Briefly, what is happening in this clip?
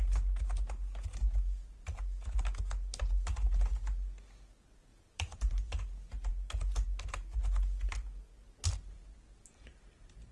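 Typing on a computer keyboard in quick runs of key clicks.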